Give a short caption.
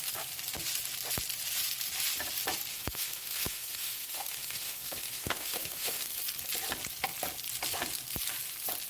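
Rice and sautéed vegetables sizzling steadily in a hot pan while being stir-fried, the utensil scraping and knocking against the pan.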